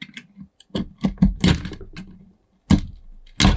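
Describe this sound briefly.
Hand disassembly of a rusty steel flashlight housing and bracket: irregular crunching, scraping and clicking, with brittle old black insulation or rubber tearing and crumbling out of the wire hole.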